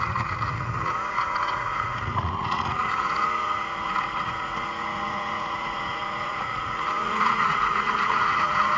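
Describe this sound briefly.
Yamaha SXR 600 triple-cylinder two-stroke snowmobile engine running at low speed.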